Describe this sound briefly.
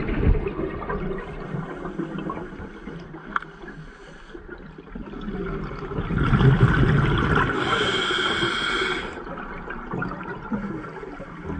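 Scuba diver's regulator breathing heard underwater, with a steady low watery rumble.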